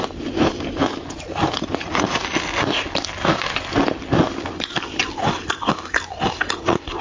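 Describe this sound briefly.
Someone chewing mouthfuls of crushed shaved ice close to the microphone: a dense, continuous run of sharp crunches and crackles.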